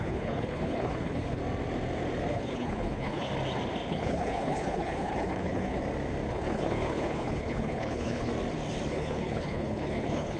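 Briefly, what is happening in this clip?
Go-kart engine running hard, heard from on board the kart, its pitch rising and falling as the driver lifts and accelerates through the corners. A few sharp clicks or knocks come through over the engine.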